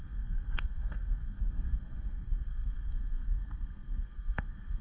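Wind buffeting the microphone: a steady low rumble, with a few light clicks scattered through it.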